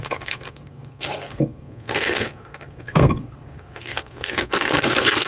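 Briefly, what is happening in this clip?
Packaging crinkling and rustling in several bursts as a model kit part is unwrapped.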